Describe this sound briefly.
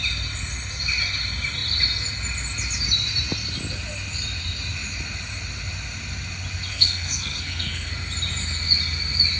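Many small birds chirping and twittering together.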